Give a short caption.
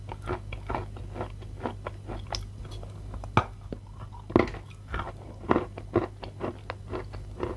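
Teeth biting into and chewing a block of moistened edible chalk.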